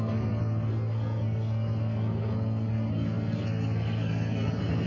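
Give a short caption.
Steady in-flight aircraft noise heard from inside the cockpit.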